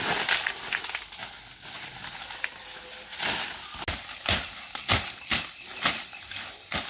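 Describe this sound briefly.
Weeds being pulled and snapped by hand among pineapple plants.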